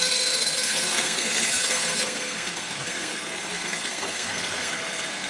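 Vertical band saw cutting through the iron side frame of an air-conditioner radiator: a loud hissing cut with a steady high whine. About one and a half seconds in, the cutting noise stops and the saw runs on more quietly.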